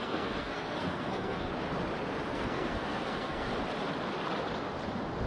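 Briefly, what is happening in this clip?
Whitewater rapids rushing steadily around a canoe running through them: a continuous roar of churning river water, with wind buffeting the microphone.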